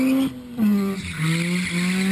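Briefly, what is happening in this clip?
Mazda RX-8's rotary engine revving high through a drift, the pitch rising and dipping.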